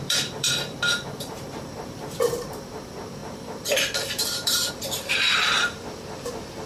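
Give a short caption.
Cooking utensils clinking, tapping and scraping against a clay mortar and a metal frying pan in irregular knocks.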